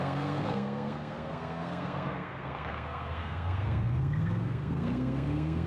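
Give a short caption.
Sports cars, among them a Mercedes-AMG GT and a Porsche 911 Turbo cabriolet, accelerating hard away one after another. Their engines rev up through the gears, the pitch rising and dropping back at each shift.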